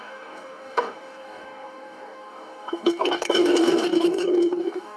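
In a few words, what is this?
engine oil tank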